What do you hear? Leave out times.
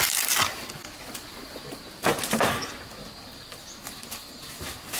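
Dry leaves and plant stalks rustling and tearing in irregular bursts as plants are handled by hand.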